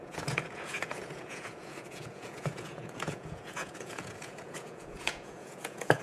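Cardstock being folded and creased by hand along its score lines: faint rustling with a few sharp crackles, the loudest near the end.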